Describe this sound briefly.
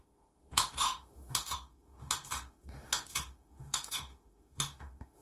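A kitchen knife tapping and clicking against a glass cutting board as an avocado is diced.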